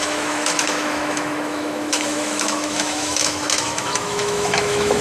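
Pipe organ with a cone-valve windchest sounding one soft, steady note, then a slightly higher note about three and a half seconds in. Scattered sharp clicks and knocks run alongside.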